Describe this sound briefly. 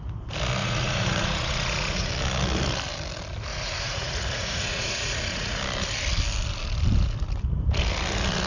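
Electric fillet knife running, its blades sawing through a crappie.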